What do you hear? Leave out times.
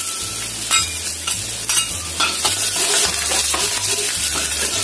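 Garlic sizzling steadily in hot oil in a pan, being fried toward light brown, with frequent clicks and scrapes of a utensil stirring it against the pan.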